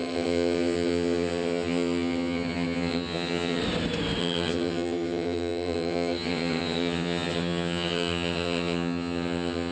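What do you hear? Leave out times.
Porsche 917K's air-cooled flat-twelve racing engine heard onboard at speed.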